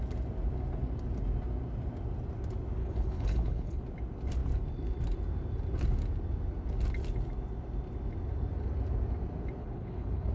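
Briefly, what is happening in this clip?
Steady in-cabin road noise of a car driving at speed: a low rumble of tyres and engine.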